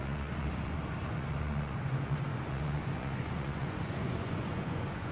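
Steady road traffic noise with a constant low engine rumble.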